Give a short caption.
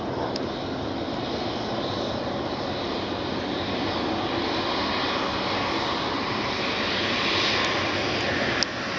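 Turbofan engines of a twin-engine regional jet airliner running on the runway, with a steady high whine over the engine rush.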